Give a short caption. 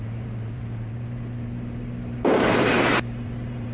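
Steady low drone of the Beechcraft A36 Bonanza's engine and propeller in the cockpit, heard through the headset intercom feed.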